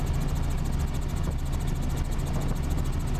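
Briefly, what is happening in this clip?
Light helicopter in flight heard from inside the cabin: a steady drone of engine and main rotor with a low, even rumble underneath that does not change.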